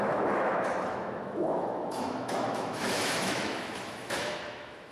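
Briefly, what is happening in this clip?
A thin 24-gauge sheet-metal panel rattles and wobbles loudly, with knocks, as it is handled in a Cidan K25-30 folder.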